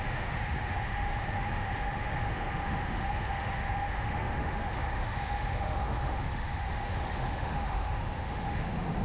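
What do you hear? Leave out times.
Road bike riding on coarse asphalt: wind rushing over the camera microphone and tyre roar make a steady, even noise, with a constant high hum running through it.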